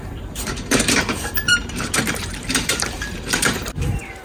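Footsteps of sandals slapping on brick paving, a string of sharp steps, with a bird chirping briefly in the background.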